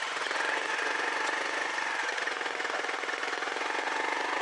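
Trials motorcycle engine running steadily at low revs, with rapid, even firing pulses.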